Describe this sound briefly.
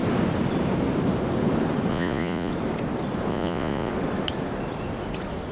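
Scissors snipping sardines as they are cleaned.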